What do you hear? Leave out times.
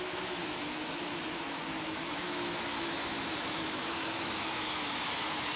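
Competition pulling tractor engines running at full power, loud, with the engine note bending up and down.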